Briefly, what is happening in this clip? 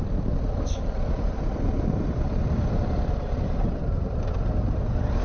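BMW R 1250 GS Adventure's boxer-twin engine running under way, mixed with a steady low rush of wind noise.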